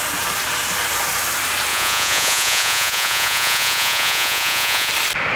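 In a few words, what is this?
frying food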